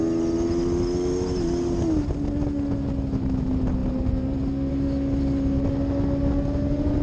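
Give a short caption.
Aprilia Tuono V4 motorcycle's V4 engine at racing pace on track.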